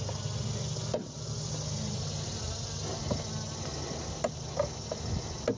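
Honeybees buzzing steadily in an open hive, with a sharp click about half a second in and a few more near the end as the frame feeder is pushed back into the wooden hive body.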